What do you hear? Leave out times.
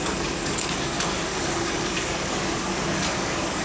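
Fire engines running at a fire scene: a steady low engine hum under a dense wash of noise, with indistinct voices in the background.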